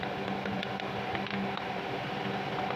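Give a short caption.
Steady machine hum with a few constant tones, under faint scattered light ticks as a small metal worm gearbox is handled.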